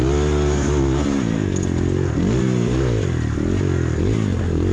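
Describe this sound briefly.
Dirt bike engine revving hard.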